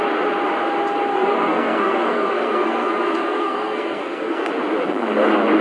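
CB radio receiving on channel 28, its speaker giving a steady hiss of static with a few steady whistling tones and faint, garbled voices of distant stations breaking through, clearer near the end.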